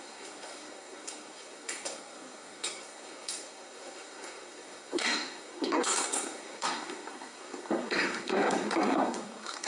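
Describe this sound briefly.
Small metal parts clinking, scraping and knocking as a sewing-machine motor's mounting bracket and bolt are handled and fitted to the machine: scattered clicks, with a few louder clusters of clatter spread through.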